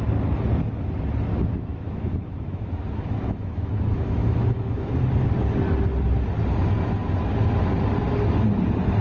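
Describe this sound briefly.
Kinki Sharyo electric light rail vehicles running along street track, a steady low rumble of the cars and their wheels on the rails.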